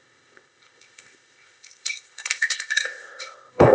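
A person sipping milk from a glass: a quick run of slurping and swallowing sounds about two seconds in. Near the end there is a short, loud, rising 'mm'.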